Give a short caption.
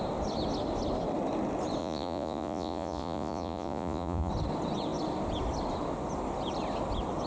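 Class 150 Sprinter diesel multiple unit approaching slowly, a low rumble of engines and wheels that grows a little louder.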